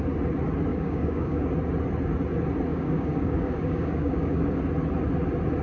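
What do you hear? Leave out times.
Steady cabin drone of an Airbus A321 in cruise: engine and airflow noise heard inside the cabin, a low, unchanging rush with a faint hum in it.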